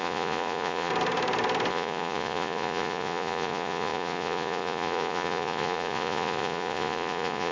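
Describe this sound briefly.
Film projector running: a steady mechanical whir with a constant hum, unchanging throughout.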